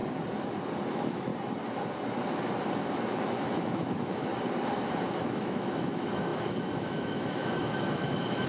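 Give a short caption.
Airbus A340-600's four Rolls-Royce Trent 500 jet engines at takeoff thrust during the takeoff roll.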